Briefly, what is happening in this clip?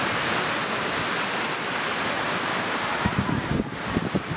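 Steady rushing noise, even and fairly loud.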